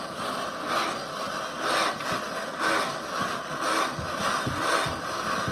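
Two-speed hand-cranked blender whirring as its blades blend a liquid mix, surging about once a second with each turn of the crank.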